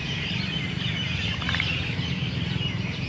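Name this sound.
birds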